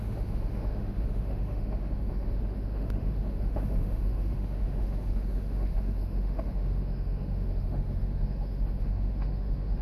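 Steady low rumble of a vehicle running, heard from inside it, with a few faint ticks scattered through.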